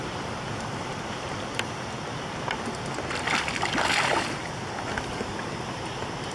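A hooked fish thrashes and splashes at the water's surface for about a second, a little past the middle, while it is reeled in. Before it come two sharp clicks.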